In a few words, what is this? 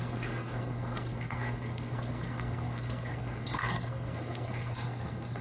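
spoon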